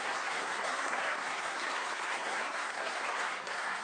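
Audience applauding steadily, dense and sustained.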